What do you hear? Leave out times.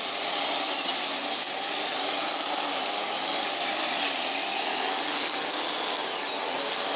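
Steady outdoor background hiss: a dense, even noise with no distinct sound standing out.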